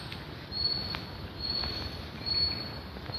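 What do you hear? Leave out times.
Songbirds in the trees.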